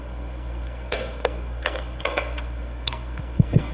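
Handling noise from a handheld microphone being picked up and readied: scattered light clicks, then three low thumps close together near the end as it is knocked or tapped before use.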